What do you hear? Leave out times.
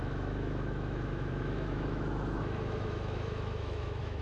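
Motorbike engine running at a steady road speed, its pitch shifting a few times, over a steady rushing noise.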